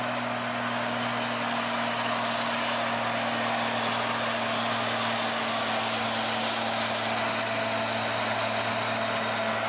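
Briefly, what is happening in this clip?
Heavy diesel truck engines pulling a loaded truck up a steep grade, a steady low drone that holds its pitch.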